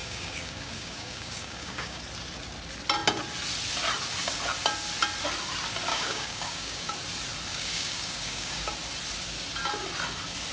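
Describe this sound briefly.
Chicken pieces frying in oil in an aluminium pot, sizzling steadily, while a metal ladle stirs them.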